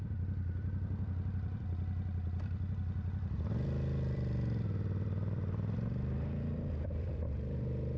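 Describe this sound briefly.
Ducati SuperSport 939's L-twin engine running steadily on the move, its pitch drifting slightly with throttle.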